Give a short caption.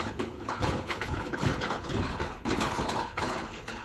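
Scrap metal and appliance parts clattering as they are handled and set down: irregular knocks and clanks, several of them loud.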